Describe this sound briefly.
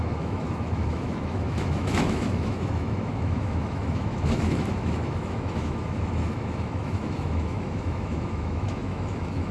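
Ride inside a moving Ford shuttle bus: steady engine and road noise with a deep rumble, and a few sharp knocks of body or fittings rattling over bumps.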